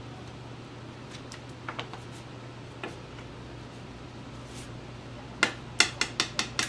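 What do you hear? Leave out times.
A metal knife blade tapping sharply on a cutting board as fish cake paste is worked.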